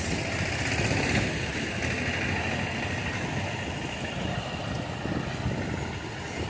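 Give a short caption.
Street ambience from road traffic.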